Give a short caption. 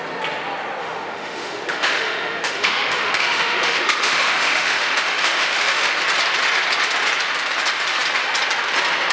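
Clapping and clattering in an ice hockey rink, applause mixed with sticks tapping on the ice.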